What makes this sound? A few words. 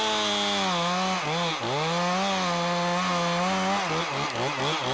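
chainsaw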